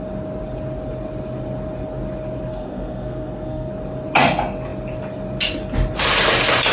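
A champagne glass is set down on a table with a single knock about four seconds in, over a faint steady room hum. Near the end come a soft thump and the rustle of a plastic mailer package being handled.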